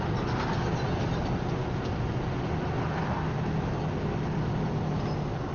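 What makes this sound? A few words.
school bus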